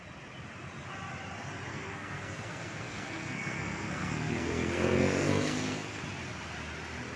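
Road traffic: motor scooters and a small minivan driving past. The traffic grows louder, and one engine rises and then falls away as it passes close about five seconds in. The sound cuts off suddenly at the very end.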